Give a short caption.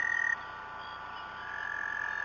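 A chorus of frogs trilling: several long, steady trills overlap at slightly different pitches.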